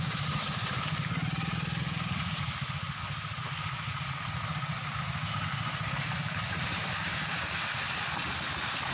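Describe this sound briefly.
Motorcycle engines running steadily as motorbikes ride a rough, potholed gravel road; the engine hum swells and eases a little.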